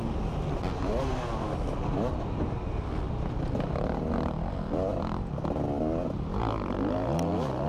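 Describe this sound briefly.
Motocross bike engine heard from on board, revving up and down as the rider works through the gears, with wind rushing over the microphone.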